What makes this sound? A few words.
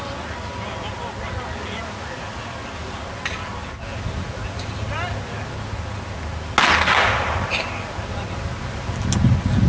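start signal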